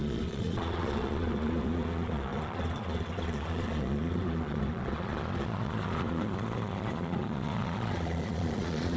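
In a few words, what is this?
car exhaust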